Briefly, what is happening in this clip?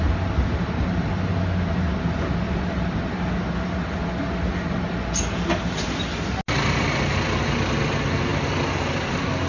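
Mercedes-Benz city bus heard from inside near the front, its engine running with a steady low drone as it drives.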